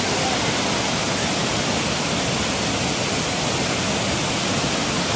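Steady rushing of the Barachukki waterfall at Shivanasamudra in flood, a huge volume of muddy water crashing down several broad cascades.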